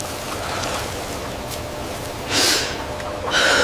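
A child sobbing: two short, gasping breaths about two and a half and three and a half seconds in, over a faint steady background.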